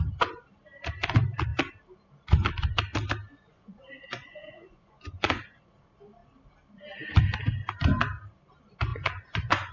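Computer keyboard being typed on: groups of quick key clicks with short pauses between them, about six bursts.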